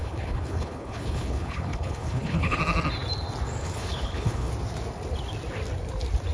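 A Zwartbles sheep bleats once, about two and a half seconds in, over a low steady rumble.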